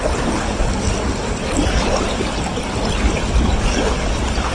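Water trickling and lapping along the hull of an inflatable dinghy moving against the tide under a near-silent electric trolling motor, with a low rumble underneath.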